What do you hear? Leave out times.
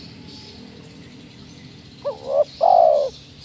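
Spotted dove cooing over and over in its 'kuk 1' call style.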